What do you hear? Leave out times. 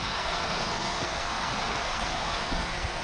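Battery-powered Hot Wheels track boosters whirring steadily, with a few sharp clicks scattered through.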